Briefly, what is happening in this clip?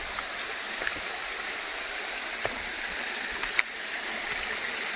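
Mountain stream flowing steadily with a continuous rushing sound, with a scattering of short sharp clicks and knocks on top.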